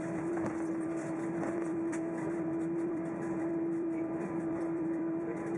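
Cabin noise inside an Airbus A320 taxiing after landing: the engines drone steadily at taxi power, with one constant mid-pitched tone over the rushing noise.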